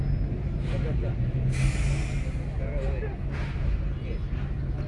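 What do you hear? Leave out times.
Indistinct voices of people talking at a distance over a steady low hum.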